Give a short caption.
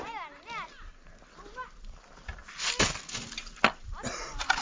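Building-site work sounds: sharp knocks and rough scraping bursts, like a shovel working mortar against a wheelbarrow.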